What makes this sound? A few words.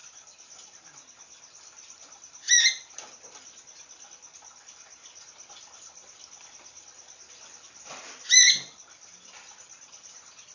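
cockatiel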